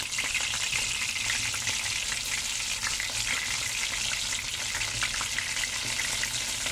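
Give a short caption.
Pieces of raw jackfruit frying in hot mustard oil in a kadhai: a steady sizzle with fine crackling as more pieces are dropped into the oil.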